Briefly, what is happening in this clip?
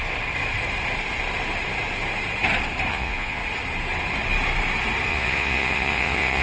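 BMW F650GS motorcycle riding slowly, its engine and road noise making a steady hum with no change in speed.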